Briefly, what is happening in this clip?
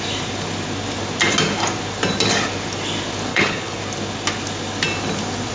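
Tuna balls deep-frying in a pan of hot oil: a steady sizzle, with irregular sharp taps and pops as a slotted metal spoon stirs and turns them in the pan.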